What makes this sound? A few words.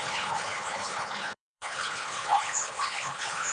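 rushing noise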